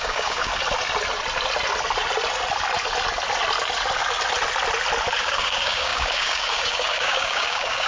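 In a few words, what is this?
stream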